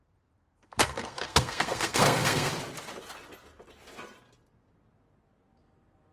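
A sudden crash about half a second in: a few sharp hits and a rapid clatter of something breaking, the shattering dying away over about three seconds.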